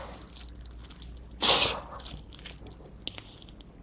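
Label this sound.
eating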